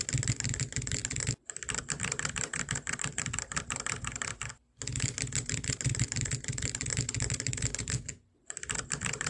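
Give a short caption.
Fast typing on a mechanical keyboard fitted with Gateron linear switches, in a sound test that moves from one switch to the next: the Ink Box Black first, the Oil King later.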